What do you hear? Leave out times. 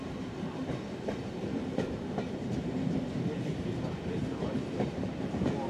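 Train hauled by a class 52 steam locomotive running along the track, a steady running noise. A held tone comes and goes several times.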